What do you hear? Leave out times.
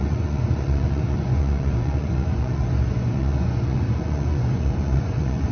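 Steady, bass-heavy noise test signal played through the passive 18-inch subwoofer and 15-inch bass speakers while the crossover is being measured and tuned.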